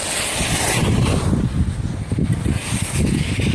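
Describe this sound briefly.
Wind buffeting the microphone of a camera carried downhill on skis.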